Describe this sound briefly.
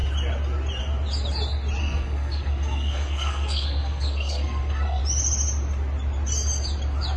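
Small birds chirping in quick, short, high-pitched calls throughout, over a steady low hum.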